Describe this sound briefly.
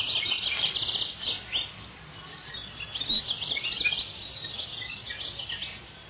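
Many small birds chirping and twittering together in a dense, continuous chorus.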